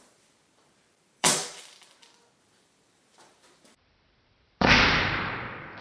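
A 0.2 g TACP explosive charge in an aluminium cup goes off about four and a half seconds in with a loud sharp bang that rings out for over a second. A shorter, quieter sharp crack comes about a second in.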